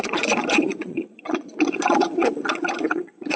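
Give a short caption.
Bicycle tyres rolling over a dirt and gravel trail, a continuous crunching and rattling with a few brief lulls.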